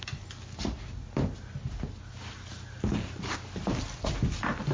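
Scattered light knocks, clicks and rustles from a hand-held camera being moved around a fabric sofa during assembly. There is one sharp click about one and a half seconds in and a quick run of taps near the end.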